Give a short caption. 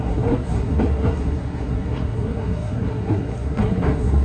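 Interior running sound of a Kintetsu 8A series electric train car: steady low rumble with scattered wheel-on-rail knocks.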